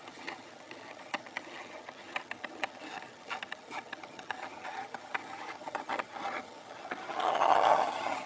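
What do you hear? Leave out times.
Long fingernails tapping and scratching on a cardboard box flap.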